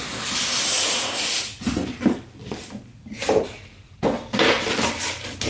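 Cardboard boxes being slid and handled on a wooden tabletop: a rubbing scrape at first, then several short, soft knocks as the packaging is moved.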